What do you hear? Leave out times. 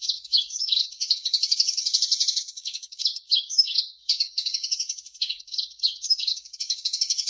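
Eurasian tree sparrows chirping in a dense, rapid chatter.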